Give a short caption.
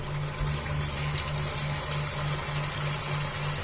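Batter-coated cauliflower florets deep frying in hot oil in a kadai: a steady sizzle with fine crackling.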